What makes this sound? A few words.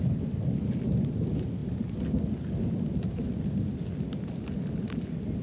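wind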